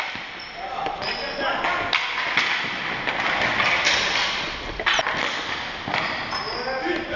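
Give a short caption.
Ball hockey play on a gym floor: sticks clacking and slapping the ball and the floor in a quick, irregular run of knocks, with sneaker scuffs and players' shouts echoing in the hall.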